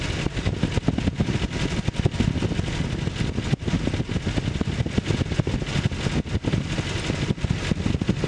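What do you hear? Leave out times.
Piper J-3 Cub's engine and propeller running steadily in flight, heard from inside the cockpit, with constant rushing air noise, on approach to landing.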